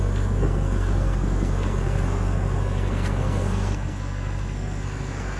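Farm tractor engine running steadily as it pulls a loaded trailer, a continuous low drone. It drops a little in level about three and a half seconds in.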